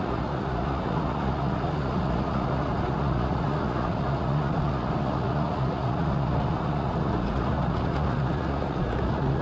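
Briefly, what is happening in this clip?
Semi truck cruising at highway speed: steady engine drone with tyre and road noise, heard from inside the cab.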